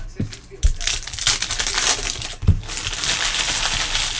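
Foil wrappers of Panini Prizm basketball card packs crinkling and tearing as packs are opened by hand, with a few short thumps of packs and cards set down on the table.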